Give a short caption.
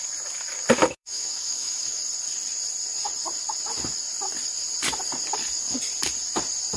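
A steady, high-pitched chorus of insects, broken off for a moment a few times. Scattered knocks and taps sound over it.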